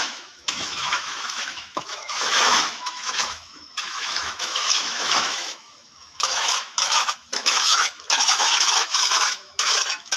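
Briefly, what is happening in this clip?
A trowel and a hand float scraping and rubbing over a wet cement surface as it is smoothed. The gritty strokes come one after another, with short breaks between them.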